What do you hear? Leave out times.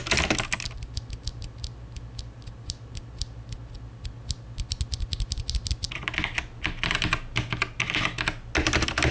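Gaming-style typing on a Logitech G Pro X mechanical keyboard, keys W, A, S, D, Shift and spacebar.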